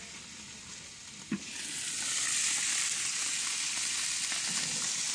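Beef burger patties sizzling on a Char-Broil grill. About one and a half seconds in there is a single knock as the lid is opened, and the sizzling then becomes much louder.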